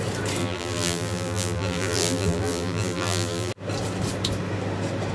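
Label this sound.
mixing meat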